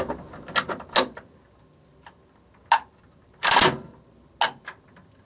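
Scattered sharp metallic clicks and light knocks at irregular intervals as an AK-type rifle is handled in the firing port of a BMP-1's hull, with a double knock about three and a half seconds in. A faint steady high tone sits underneath.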